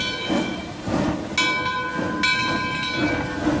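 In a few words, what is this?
train horn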